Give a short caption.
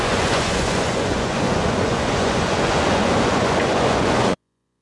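Steady rush of ocean surf with wind on the microphone.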